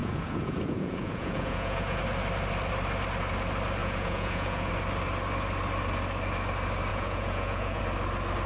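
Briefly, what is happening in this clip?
Komatsu GD625A motor grader's diesel engine running as the grader drives over wet gravel.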